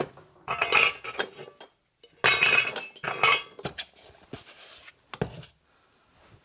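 Small metal parts clinking and rattling as they are handled and moved about on a workbench, in two clattering spells of a second or so each, followed by a few scattered knocks.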